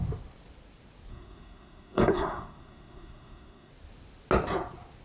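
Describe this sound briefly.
Axe splitting kindling on a wooden chopping block.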